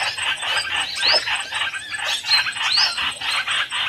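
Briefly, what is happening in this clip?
Birds chirping continuously, many short rising notes in quick succession over a dense background chorus.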